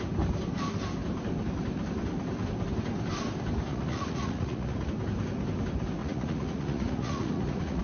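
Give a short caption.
Steam train running along the track: a steady rumble.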